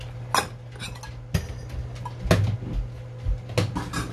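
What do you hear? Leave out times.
A utensil scraping and clinking against a stainless-steel saucepan while stirring a sauce, with irregular sharp knocks.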